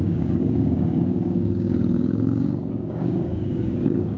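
Several motorcycle engines running as the bikes ride slowly past in a line, a steady low rumble, with one engine revving up about three seconds in.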